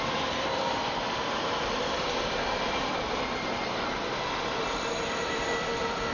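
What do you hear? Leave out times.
Steady machinery noise in a railway rolling-stock workshop.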